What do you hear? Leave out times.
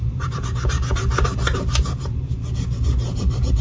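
Cotton pad held in tweezers scrubbing stain remover over the rubber sole and leather of a white Gucci Ace sneaker: a dry, scratchy rubbing made of many quick strokes. A steady low hum lies underneath.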